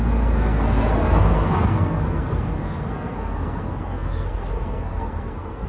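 Road traffic noise: a passing vehicle's steady rush swells over the first second or so and then fades away.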